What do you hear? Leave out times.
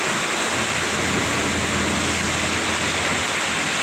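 Steady rushing hiss of car wash equipment running in the hall.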